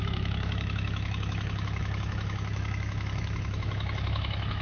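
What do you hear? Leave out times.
Boat engine running at a steady pace, with water rushing and splashing along the hull.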